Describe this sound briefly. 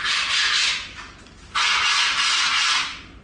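Cordless drill working against a steel table frame in several bursts.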